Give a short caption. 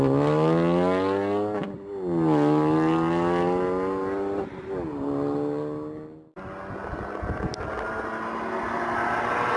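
Ford Focus ST250's turbocharged four-cylinder petrol engine through a loud custom exhaust.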